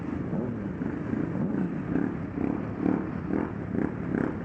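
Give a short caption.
A crowd of motorcycle engines idling together.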